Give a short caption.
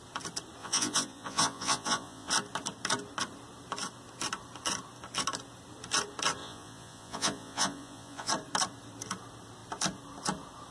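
A pointed metal pick scraping flux and solder flakes out from between the solder pads of a circuit board (a CRT neck board).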